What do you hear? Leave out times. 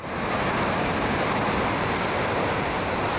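Ocean surf washing steadily on the shore below, with wind on the microphone.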